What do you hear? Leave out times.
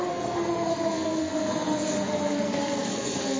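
ÖBB Class 4020 electric multiple unit pulling into an underground platform, its motors whining in a slowly falling pitch as it slows, over the rumble of wheels on rail.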